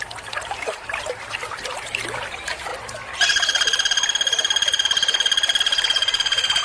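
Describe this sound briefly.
Flameback woodpecker giving long, rapid rattling trills at one steady pitch.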